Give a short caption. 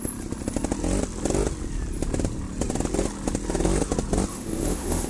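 Trials motorcycle engine running under load, revving up and dropping back repeatedly as it is ridden over dirt and rocks.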